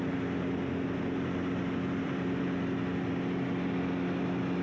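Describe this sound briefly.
Cabin noise of a light aircraft in cruising flight: the engine and propeller run at a steady pitch, a constant hum with several fixed low tones over a rushing noise, heard from inside the cockpit.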